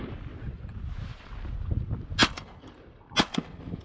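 Shotgun shots about a second apart, sharp cracks each with a short echo, over a steady low wind rumble.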